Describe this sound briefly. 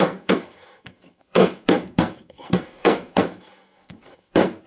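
Sharp wooden knocks, mostly in quick runs of three, as a doweled pine table frame is struck to drive its glued dowel joints home.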